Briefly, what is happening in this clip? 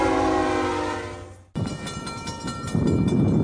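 NJ Transit diesel locomotive's multi-chime air horn blowing.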